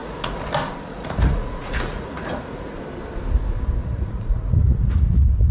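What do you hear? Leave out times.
Steady hum of cooling fans and appliances running in a small room.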